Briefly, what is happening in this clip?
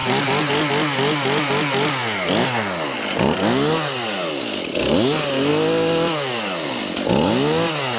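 Stihl Farm Boss two-stroke chainsaw running, freshly cold-started.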